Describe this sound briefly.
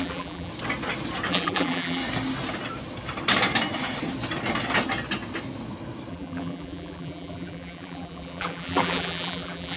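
SANY SY215C hydraulic excavator running steadily as its bucket chops up a felled oil palm trunk and fronds. Repeated sharp cracks of splitting palm wood sound over the engine, with a few louder bursts of crunching as the fronds are crushed.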